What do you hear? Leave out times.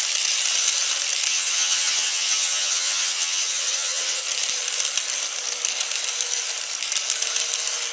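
KATO N-scale model electric trains running on track: a steady rattle of wheels over rail joints and points.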